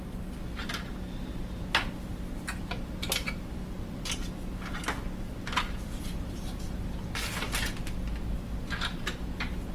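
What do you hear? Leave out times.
Plastic clicks and taps at irregular intervals as the plastic rear cover of a tumble dryer's control unit is wiggled off its clips.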